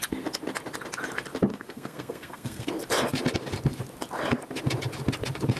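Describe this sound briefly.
Sped-up mukbang eating sounds at triple speed: rapid, clicky wet chewing and mouth smacking, with fingers scraping rice across a steel plate.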